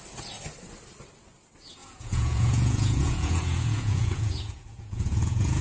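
Yamaha MT-15's single-cylinder engine catching on a push start: a couple of seconds of the bike being rolled, then the engine fires about halfway through and runs loudly, dipping briefly near the end before picking up again. The battery is flat from months of standing, so the electric starter could not turn it over.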